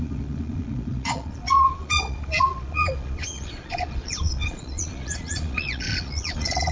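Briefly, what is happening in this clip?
Tui singing over a low rumble: a dense, varied run of clicks, short whistles and liquid gliding notes.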